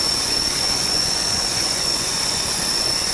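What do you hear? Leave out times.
Align T-Rex 450 V2 electric RC helicopter in flight, fitted with a five-blade main rotor and four-blade tail rotor.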